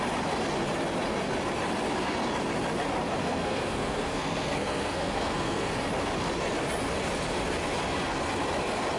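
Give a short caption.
Freight train cars rolling past on jointed track, a steady rumble and clatter of wheels on rail.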